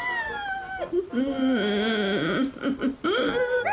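A woman whimpering and moaning in pain through closed lips as a glued-down latex bald cap is pulled from her skin: a high falling whine, then a lower wavering moan, then another high whine near the end.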